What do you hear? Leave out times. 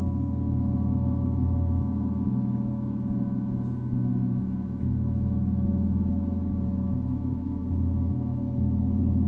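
Chiron gong played continuously with a mallet: a deep hum under many shimmering ringing overtones, swelling and easing in slow waves.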